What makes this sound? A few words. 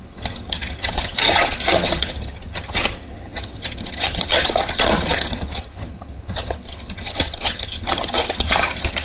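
card pack wrapper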